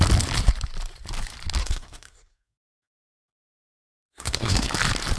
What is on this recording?
Receipt Crinkle
Recorded for The Super Legit Podcast, this is the sound of receipt paper being uncrinkled from a balled-up state, crumpled back up again, and moved back and forth between these states with some breaks to generally smooth out and rustle the paper as though interacting with it.